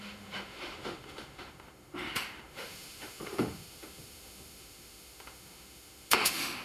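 Pneumatic fastener gun firing into a plywood trailer wrap panel: one sharp, loud crack about six seconds in, after softer knocks and handling of the tool and panel. The air pressure has just been turned up, and this shot drives the fastener home properly.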